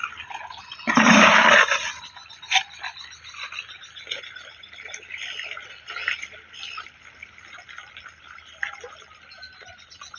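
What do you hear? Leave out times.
Water splashing and crackling as a dense shoal of pangasius catfish thrashes at the pond surface, a light, irregular patter.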